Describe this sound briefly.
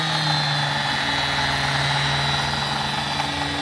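Quarter-sheet palm sander with a fabric pad running steadily while pressed flat on a pane of glass, vibrating the glass to settle it into its bed of glazing putty in a wooden window sash.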